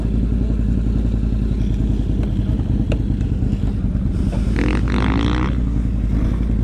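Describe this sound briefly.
ATV engine running steadily, a constant low drone throughout.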